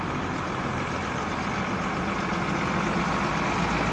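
MTZ-1221 Belarus tractor's six-cylinder diesel engine running steadily as the tractor approaches, growing louder toward the end.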